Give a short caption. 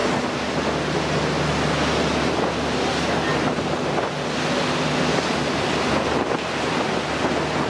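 Rushing, churning water of a motor boat's wake and wind buffeting the microphone, over the steady low hum of the boat's engine.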